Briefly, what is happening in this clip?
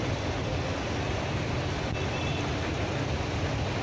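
Heavy monsoon rain falling steadily, a continuous even hiss.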